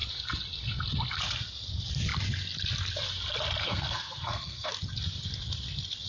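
Water trickling and splashing as a wet mesh net is lifted and handled in shallow muddy water, in small irregular drips and splashes.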